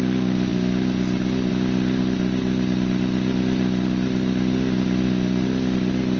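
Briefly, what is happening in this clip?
2022 Kawasaki Ninja ZX-6R's inline-four engine idling steadily.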